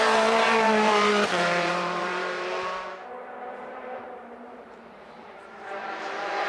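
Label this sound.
race car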